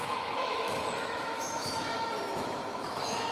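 Basketball game on an indoor hardwood-style court: the ball bouncing and sneakers squeaking in short high chirps on the floor, echoing in the sports hall.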